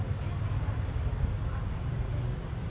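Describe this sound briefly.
A steady low rumble of background noise with faint voices in it.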